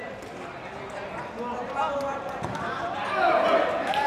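Field sound of a small-sided football match: faint players' shouts and a few ball kicks. The shouting grows louder near the end as a goal goes in.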